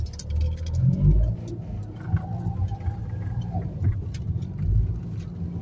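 Inside a Toyota car while driving: a steady low rumble of engine and road noise, with small rattles and clicks scattered through it.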